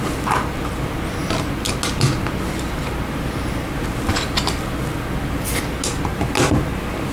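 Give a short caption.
Plastic LEGO bricks clicking as they are pressed and snapped onto a model car.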